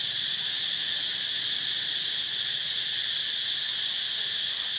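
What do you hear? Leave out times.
Continuous insect chorus: a steady, high-pitched drone that holds without a break or change.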